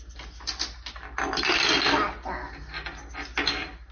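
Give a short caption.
Small plastic toy vet tools clattering and knocking on a wooden coffee table as they are handled.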